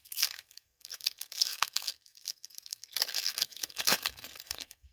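A baseball card pack's wrapper being torn open and crinkled by hand, in three crackly bursts.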